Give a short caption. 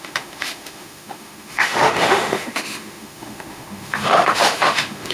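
Large paper artbook's pages being turned by hand: paper rustling and sliding.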